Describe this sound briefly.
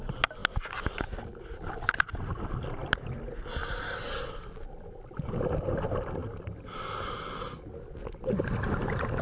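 Scuba diver breathing through a regulator underwater.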